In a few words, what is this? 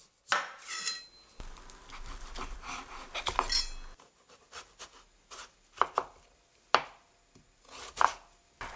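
kitchen knife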